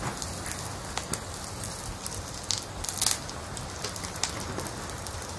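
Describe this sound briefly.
Dry corn husks rustling and crackling in the hands as small mackerel are wrapped in them: scattered crisp clicks over a faint steady hiss.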